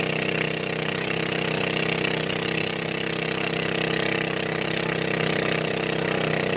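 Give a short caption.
Motorised bangka's small engine running steadily under way.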